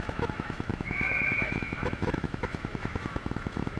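Ice hockey rink noise: a steady patter of clicks and taps with voices in the background. A brief, high, steady tone about a second in is the loudest thing.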